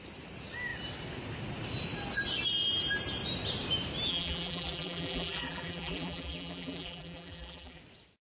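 Birds chirping over a steady outdoor background hiss, the chirps busiest about one and a half to three and a half seconds in. The sound fades in at the start and fades out near the end.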